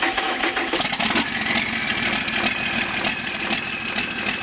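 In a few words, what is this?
diesel engine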